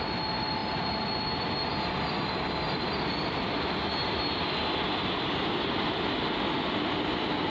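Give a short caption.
WAG-7 electric locomotive hauling a container freight train past at close range: a loud, steady running noise of the train on the rails, with a faint steady hum underneath.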